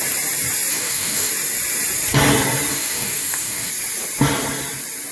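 Narrow-gauge steam locomotive standing with steam hissing steadily, with two sharp knocks about two seconds apart. The sound fades away near the end.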